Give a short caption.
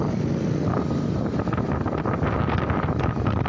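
Road noise from riding on a motorcycle: a small engine running under a rush of wind on the microphone.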